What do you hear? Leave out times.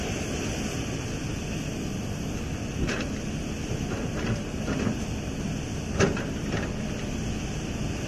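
Hitachi ZX350 excavator's diesel engine running steadily.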